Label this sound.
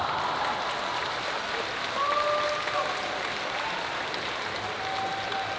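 audience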